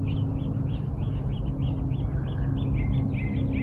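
A small bird chirping in a steady series of short, high notes, about four a second, over a faint steady low hum.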